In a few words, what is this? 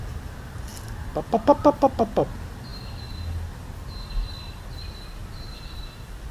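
chicken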